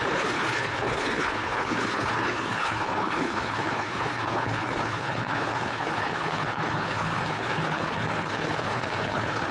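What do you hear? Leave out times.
Heavy monsoon rain pouring steadily onto a flooded street, with water splashing.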